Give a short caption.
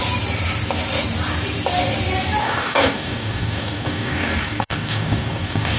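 Oil sizzling under a spinach paratha frying on a non-stick tawa, with a wooden spatula scraping and knocking against the pan as the paratha is flipped and pressed down.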